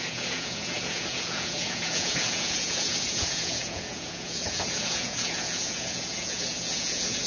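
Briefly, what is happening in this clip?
Chicken party wings frying in oil in a skillet.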